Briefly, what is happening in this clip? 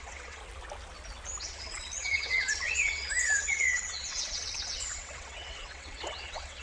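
Nature ambience: birds chirping, with two bursts of rapid high trills, over a steady hiss of running water and a low rumble.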